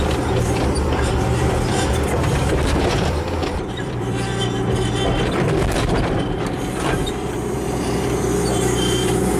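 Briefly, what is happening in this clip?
Turbo diesel engine of a John Deere 310SE backhoe loader running under working load, its note shifting as the backhoe digs and pries at a large tree stump. A few sharp knocks come through.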